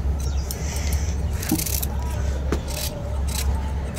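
Small kitchen knife slicing ivy gourds (kundru) held in the hand, a string of short cuts about one every half second, over a steady low hum.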